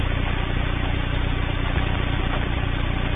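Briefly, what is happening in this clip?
Van's RV-14 light airplane's piston engine running steadily at low power as the plane rolls out after landing and slows to a taxi, heard through a webcam microphone.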